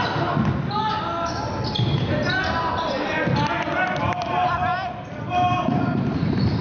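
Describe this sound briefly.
Basketball game on a gym hardwood court: the ball bouncing, with voices calling out around the court in the echoing gym.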